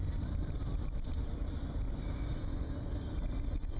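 Steady low rumble of a car driving at moderate speed, engine and road noise heard from inside the cabin.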